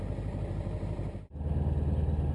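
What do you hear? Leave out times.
Pickup truck engine running at low speed, heard from the truck's bed as it drives, its low hum rising and falling in steps.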